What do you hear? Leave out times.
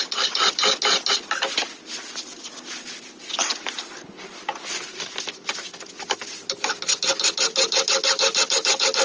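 Hand file rasping across the steel edge of a WarWood mattock blade in quick repeated strokes, dressing the edge.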